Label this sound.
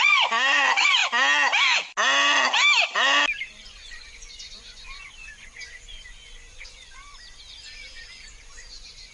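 bird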